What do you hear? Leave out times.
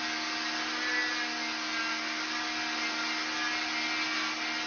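Oscillating cast saw with a vacuum dust-extraction hose, running steadily while cutting off a leg cast. It gives a continuous motor hum and whine whose pitch wavers slightly as the blade works against the cast.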